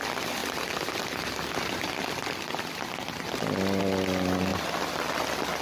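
Steady rain falling, heard as an even hiss laced with many separate sharp drop ticks. About halfway through, a low steady held tone lasts about a second.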